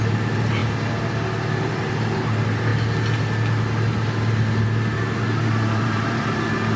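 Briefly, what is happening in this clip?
Heavy diesel engines of a paving machine and a dump truck running steadily, a deep even drone with a constant hum, while the truck tips base course aggregate into the paver. Scattered light clicks and knocks sound over it.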